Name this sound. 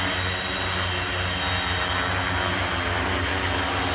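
drone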